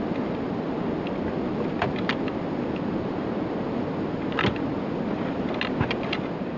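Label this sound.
fishing gear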